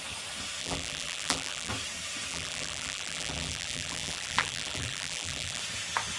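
A spoon stirring a thick yogurt-and-spice paste in a bowl, clicking against the bowl's side a few times, over a steady sizzling hiss of frying.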